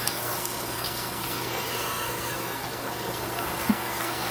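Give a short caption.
Bowling-centre background: a steady low machine hum.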